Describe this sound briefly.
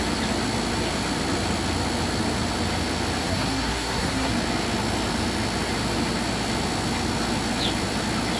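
A steady mechanical drone with a low hum, unchanging throughout.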